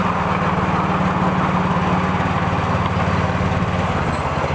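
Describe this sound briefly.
Small engine of a miniature railway locomotive running steadily as it pulls the train along the track.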